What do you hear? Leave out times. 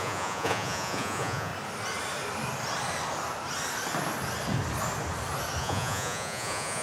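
Several electric 1:10 RC offroad buggies racing together in a hall: their motors whine, rising and falling quickly as they accelerate and brake, over a constant hiss of tyres on the track.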